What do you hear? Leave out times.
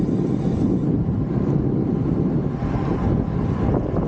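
Motorcycle riding steadily at about 45–50 km/h: wind rushing over the camera microphone, mixed with engine and road noise.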